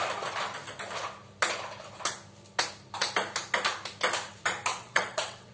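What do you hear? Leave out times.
Table tennis rally.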